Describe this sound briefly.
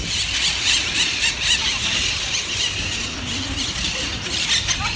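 City park ambience: a low rumble of traffic and wind.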